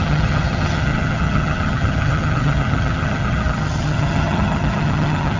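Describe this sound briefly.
LS compact tractor's diesel engine running steadily at working revs while the front loader's pallet forks lift a heavy timber frame.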